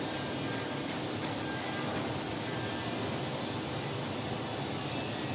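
Steady, even rushing roar of running woodworking-factory machinery, with a faint low hum under it.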